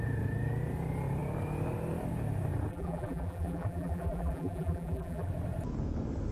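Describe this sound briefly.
Motorcycle engine running and wind rumble on a bike-mounted camera while riding along a highway.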